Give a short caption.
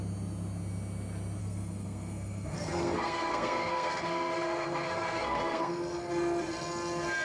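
CNC router spindle with a small endmill milling 10 mm S355MC steel plate.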